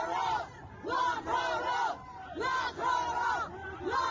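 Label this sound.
woman shouting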